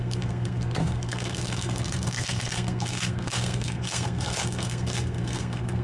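Silver foil trading-card pack crinkling and tearing as it is pulled open by hand: a run of sharp crackles from about a second in that dies away about five seconds in.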